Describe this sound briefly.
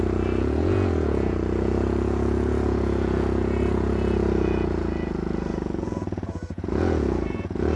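Quad bike engine running hard at high revs.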